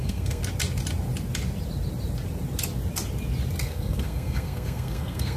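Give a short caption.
Scattered light clicks and taps of metal parts and an Allen key being handled at the bicycle's handlebar stem as the riser's bolts are put in, over a steady low background noise.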